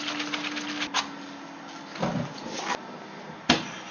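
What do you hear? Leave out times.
Hands at work lighting a pellet stove: a few sharp knocks and clicks from the stove door and a matchbox.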